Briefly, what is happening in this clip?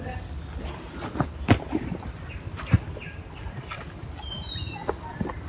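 Steady high-pitched insect drone in tropical forest, with scattered scuffs and knocks of footsteps on rock and tree roots as a hiker climbs down.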